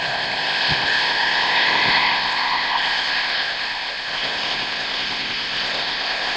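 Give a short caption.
Go-kart running laps, its motor note rising and falling through the corners, with steady rattling from the kart and a few sharp clicks.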